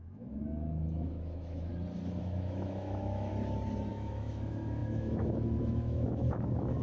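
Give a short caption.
Mercury F40 EFI tiller outboard pushing an aluminium boat.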